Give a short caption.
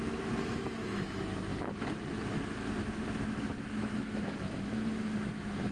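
Case 580 Super M Series II backhoe's four-cylinder turbo diesel engine running steadily while the backhoe boom and bucket are worked. Its pitch dips slightly a few times.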